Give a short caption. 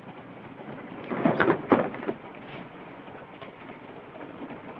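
Steady rumble of a moving train.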